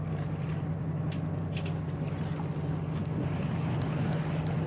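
A fishing boat's engine running steadily, a low even hum, under a haze of wind and water noise.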